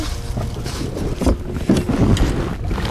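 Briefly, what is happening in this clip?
Wind buffeting the microphone aboard a small inflatable boat at sea, a steady low rumble.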